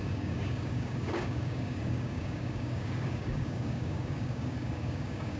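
Steady low hum of grocery-store refrigeration, with one sharp click a little under one and a half seconds in.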